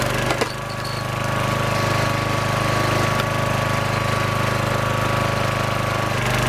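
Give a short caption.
A small 5-horsepower Briggs and Stratton engine running a log splitter, a steady drone whose pitch sags briefly several times as the splitter's ram takes load.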